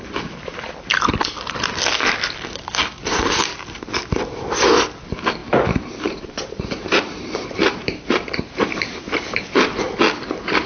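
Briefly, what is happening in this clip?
Close-up chewing of a mouthful of deli sandwich with lettuce and pickles.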